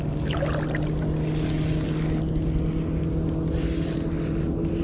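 A steady low motor drone with one higher overtone, over a wash of water and outdoor noise, with a few light clicks about halfway through.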